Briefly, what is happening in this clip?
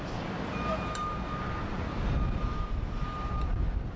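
Wind buffeting the camera microphone in an uneven low rumble, with distant voices of players and spectators calling out across the field.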